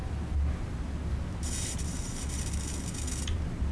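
Soldering iron on a fluxed solder joint of a small battery's BMS board: a soft crackling hiss of flux and solder for about two seconds, starting about one and a half seconds in and stopping abruptly, over a steady low hum.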